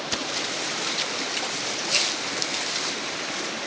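Steady rushing hiss with brief crackles of leaves and branches as someone pushes through dense undergrowth, and a sharp click about a third of a second in.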